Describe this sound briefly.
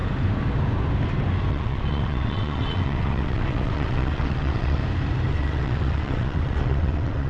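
Steady road traffic noise: a continuous rumble of passing vehicles, with a few faint clicks early on.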